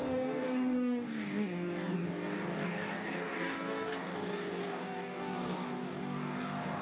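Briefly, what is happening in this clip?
V8 engines of historic touring cars, a Ford Mustang among them, running hard past on the circuit. Several engine notes overlap.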